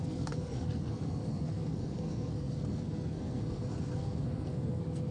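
Jet airliner cabin noise on approach with the flaps extended: a steady, loud rumble of engines and airflow, with a steady hum running through it.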